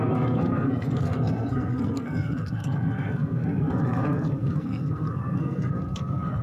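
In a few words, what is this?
sea ambience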